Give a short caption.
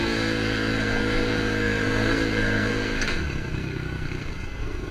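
Pit bike's small single-cylinder engine running as it is ridden, revs rising and falling with the throttle, along with rattling from the bike over rough ground.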